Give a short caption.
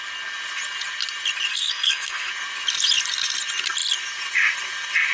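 Kitchen work sounds: metal utensils clinking, knocking and scraping against pots and dishes, in scattered clusters over a faint steady hum.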